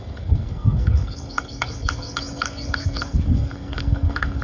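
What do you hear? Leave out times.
Metal teaspoon stirring and pressing thick slime in a glass dish: irregular sharp clicks of the spoon against the glass over soft, sticky low thumps.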